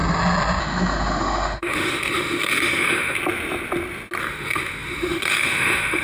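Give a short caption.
Indoor ice rink: skates scraping and carving the ice over a steady background.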